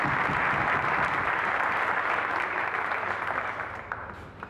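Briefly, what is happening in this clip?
Audience applauding.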